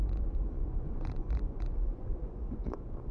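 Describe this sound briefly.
Car driving, heard inside the cabin.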